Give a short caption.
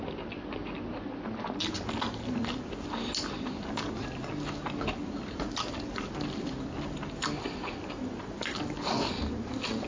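Close-miked chewing of a mouthful of rice and sardines, with wet mouth clicks and smacks scattered throughout.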